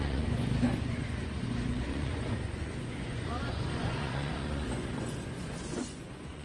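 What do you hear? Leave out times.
A diesel lorry's engine idling.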